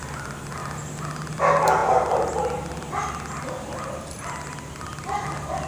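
A dog barking: one loud bark about one and a half seconds in, then several shorter, quieter barks.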